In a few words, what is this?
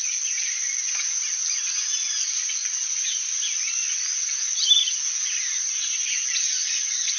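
woodpecker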